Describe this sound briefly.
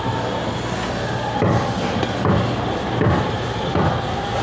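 A heavy, wide-bladed knife chopping into a whole tuna on a plastic cutting board: seven hard knocks with a short ring.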